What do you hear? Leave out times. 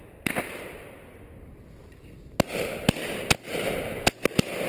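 Close handling noise on a gun-mounted action camera.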